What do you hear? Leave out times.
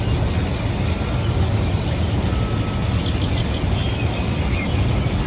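Outdoor ambience in light rain.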